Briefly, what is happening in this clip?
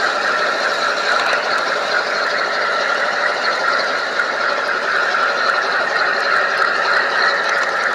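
Steady running sound of a G scale model train's electric motor and gear drive, with its wheels rolling on the track, heard close up from on board the moving train.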